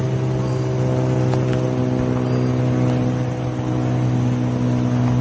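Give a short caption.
Three-bladed Cirrus SR-22 flying overhead.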